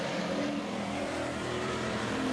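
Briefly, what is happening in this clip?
A pack of racing pickup trucks' engines running hard around a short oval track: several engines at once, their pitch rising and falling over one another as the trucks accelerate down the straights and ease into the turns.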